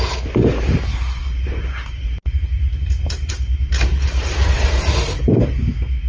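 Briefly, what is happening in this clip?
Glass marbles rolling and clicking along a plastic toy marble run, with a few louder knocks.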